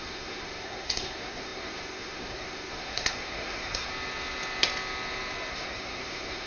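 About half a dozen faint, sharp clicks, irregularly spaced, over a steady background hiss: a pet cockatiel moving about its wire cage and seed sticks.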